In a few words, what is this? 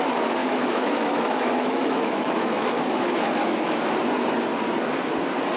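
race car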